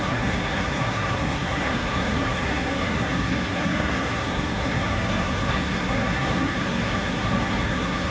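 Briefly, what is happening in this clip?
Stationary EN57AL electric multiple unit's onboard equipment running, heard close beside the car: a loud, steady whooshing hiss with a constant hum of several tones.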